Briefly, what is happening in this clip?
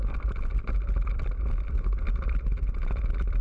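Steady, loud wind rumble and rattling vibration on a moving camera's microphone as it travels over a rough gravel track. The low rumble is the strongest part and stays even throughout.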